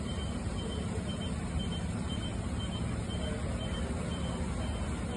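Steady low rumble of fire apparatus diesel engines and street traffic, with a faint high beep repeating about twice a second.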